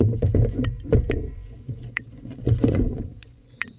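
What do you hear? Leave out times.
Irregular low thumps and rumbling from movement and handling aboard a plastic sit-on-top kayak, with scattered sharp ticks of raindrops striking the camera housing.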